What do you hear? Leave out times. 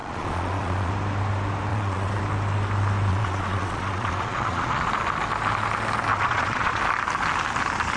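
Vehicle engines idling with a steady low hum over a constant rush of road noise.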